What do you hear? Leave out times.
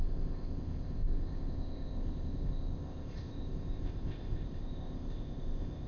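Indesit front-loading washing machine spinning after the first rinse: a steady low drum rumble under a motor whine that falls slowly in pitch as the drum slows.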